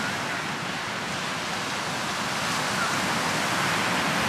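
Ocean surf breaking and washing up on a sandy beach: a steady rush of waves.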